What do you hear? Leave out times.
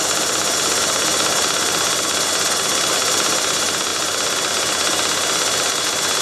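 A Makita cordless drill with a sanding disc, held against a wooden workpiece spinning off-center on a wood lathe.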